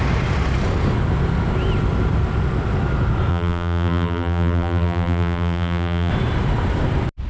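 Road traffic heard from a moving bicycle: a steady loud rumble of wind on the microphone mixed with motor scooters and cars. It cuts off abruptly near the end.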